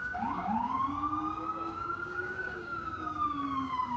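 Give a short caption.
Emergency vehicle siren on a slow wail.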